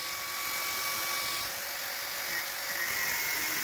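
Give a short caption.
Handheld angle grinder running, its disc grinding a steel rebar rod to shape it into a drill bit: a steady high whine over a grinding hiss, the pitch dipping slightly as the disc is pressed into the metal.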